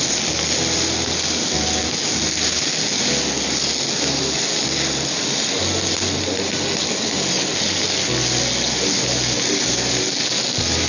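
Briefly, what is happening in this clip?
Julienned green capsicum and sliced onion sautéing in oil in a frying pan, a steady sizzle with a few small clicks.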